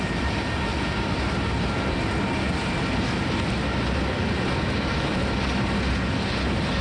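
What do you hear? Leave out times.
Manifest freight train's tank cars and boxcars rolling past: a steady rumble of steel wheels on rail, with thin steady ringing tones above it.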